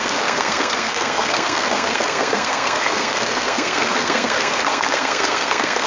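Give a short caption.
Steady rushing of river water pouring over a low dam.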